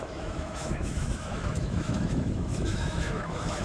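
Steady outdoor noise with a low rumble and hiss, as the camera is carried along a paved park path.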